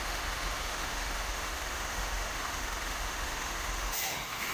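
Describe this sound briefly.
A truck engine idling close by, a steady low rumble.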